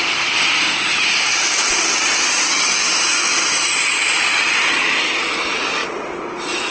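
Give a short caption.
Garage air hose putting air into a tire.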